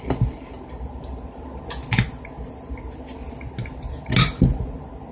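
A few sharp clicks and taps as pieces of cut honeydew melon are handled against a plate, the loudest a double tap about three-quarters of the way through. A faint low hum runs beneath.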